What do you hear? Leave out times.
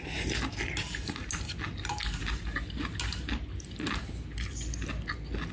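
A person eating boiled instant noodles with chopsticks from a pot: close, irregular chewing and slurping mouth sounds with scattered small clicks.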